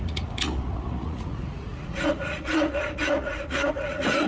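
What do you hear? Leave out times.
Hand saw cutting through a curly redwood axe-handle blank with quick, even strokes. After a short quieter pause, a hand file rasps back and forth along the wood in steady strokes, with a pitched ring under them.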